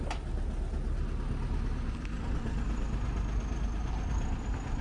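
Steady low rumble of a heavy engine running, with a single short click about a third of a second in.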